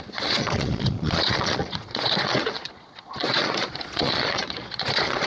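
50cc scooter being kick-started over and over, about one stroke a second, turning over without catching, with heavy breathing from the effort. There is a short pause about two and a half seconds in.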